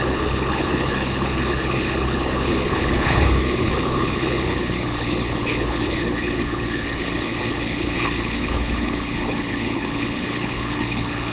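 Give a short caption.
Outboard motor of an inflatable chase boat running under way, with wind on the microphone and water rushing past the hull.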